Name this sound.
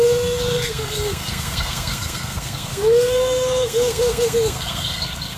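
animal call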